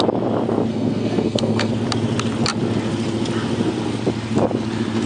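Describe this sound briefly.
A vehicle engine running at a steady, low hum, with wind buffeting the microphone.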